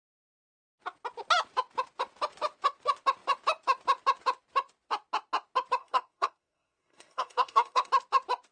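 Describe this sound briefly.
Hens clucking in quick runs of short clucks, broken by louder drawn-out squawks. The sound comes in several separate takes with brief silent gaps between them. In one take, several birds call over a noisy background.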